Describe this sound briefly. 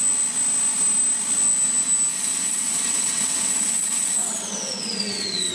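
JetCat P300-RX model turbine engine running with a high whine.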